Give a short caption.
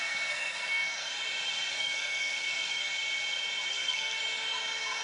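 Laser engraving machine running while marking a firearm part.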